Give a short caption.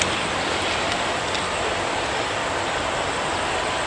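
Outdoor ambience: a steady background noise with scattered short bird chirps.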